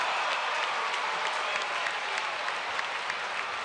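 Crowd applauding, many hands clapping at once and tapering off slightly toward the end.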